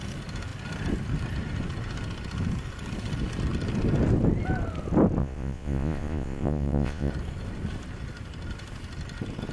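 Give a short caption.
Wind buffeting the microphone of a moving camera, with the rattle and clicks of a bicycle being ridden.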